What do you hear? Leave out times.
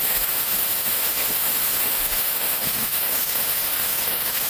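Small waterfall: water trickling and splashing down a moss-covered rock face, a steady hiss.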